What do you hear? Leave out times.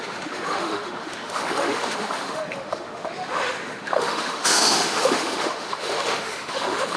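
Shallow floodwater splashing and sloshing as a motorcycle is pushed through it and feet wade alongside.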